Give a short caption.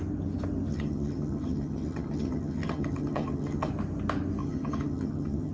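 Phillips screwdriver turning a small screw into the plastic housing to fasten the battery into a Dyson V8 stick vacuum: faint scattered clicks and scraping over a steady low hum.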